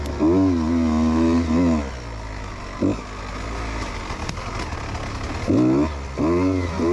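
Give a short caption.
Beta 125 RR Racing two-stroke enduro motorcycle ridden hard, its engine revving up and dropping back over and over as the rider works the throttle and gears.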